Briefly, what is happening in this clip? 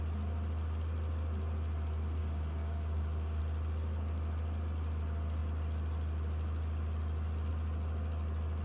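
International Harvester 826 tractor engine running steadily with a deep, even drone while it pulls a cultivator through corn rows.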